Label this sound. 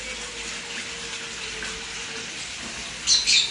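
bird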